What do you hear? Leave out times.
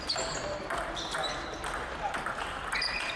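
Table tennis balls clicking off bats and bouncing on tables during rallies, at this table and the neighbouring ones.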